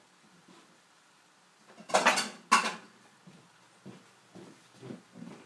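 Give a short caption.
Dishes knocking and clattering as a bowl is fetched.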